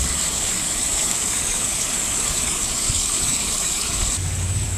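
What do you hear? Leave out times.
Steady rushing of flowing water.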